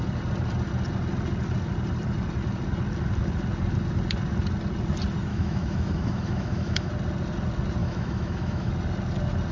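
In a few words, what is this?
boat motor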